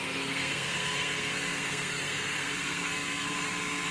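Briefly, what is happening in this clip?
Jerr-Dan rollback tow truck running, its engine and hydraulic pump giving a steady hum with a thin whine while the levers work the bed.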